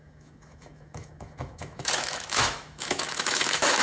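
Plastic Oreo cookie package being torn open and its wrapper peeled back: loud crinkling and tearing starting about halfway in, in two bursts, the second longer. Before that, faint soft pats of hands pressing cookie dough into a foil pan.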